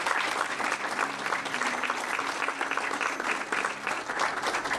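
An audience applauding: many people clapping in a steady, dense patter.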